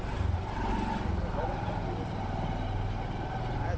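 Small two-wheeler engine running at low speed as heard from the rider's seat, a steady low rumble, with faint voices in the lane.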